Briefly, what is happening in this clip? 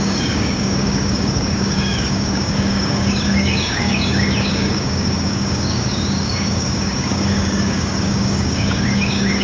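Evening insect chorus: a steady high-pitched drone.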